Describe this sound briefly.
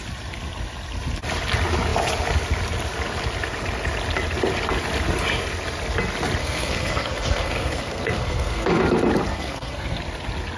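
Liquid poured from a bowl into a metal cooking pot in a long, steady pour.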